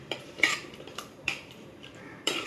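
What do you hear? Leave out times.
Metal spoon stirring spice powders into cooked dhal and vegetables in an aluminium pressure cooker, clinking and scraping against the pot in irregular strokes, about a dozen sharp clinks.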